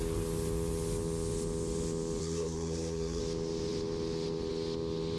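Small-displacement motorcycle engine running at a steady speed while riding, a constant drone with a rushing hiss that swells and fades in even pulses.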